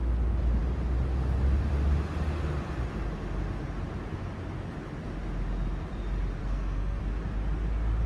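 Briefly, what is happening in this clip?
Hong Kong electric double-decker tram running along the street, heard from the upper deck through open windows: a steady low rumble of the moving tram mixed with surrounding road traffic.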